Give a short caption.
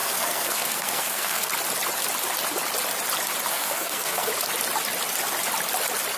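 Steady, even hiss with faint fine crackling, like running water, unchanging in level throughout.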